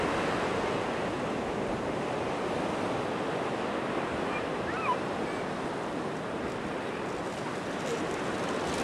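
Steady rushing of wind and surf on an open sandy beach.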